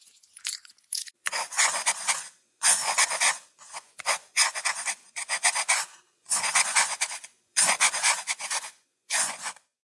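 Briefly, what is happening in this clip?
Close-up chewing of crusty bakery bread, crisp crunches bite after bite.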